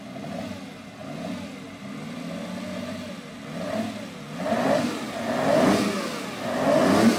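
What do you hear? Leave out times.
Racing car engine revving and accelerating, its pitch rising and falling with each run up through the revs.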